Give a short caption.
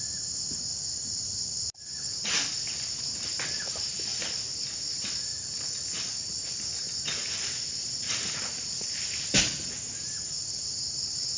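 Steady high-pitched insect chorus in vegetation, a continuous shrill trill.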